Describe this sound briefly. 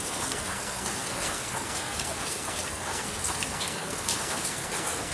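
Steady rain falling on a surface, an even hiss dotted with many small drop ticks.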